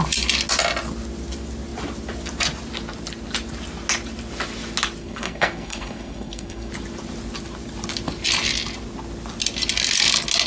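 Hard plastic clicks and knocks as a small dog paws the barrel of a treat-dispensing toy, spinning it on its chopstick axle, with two longer rustling bursts near the end.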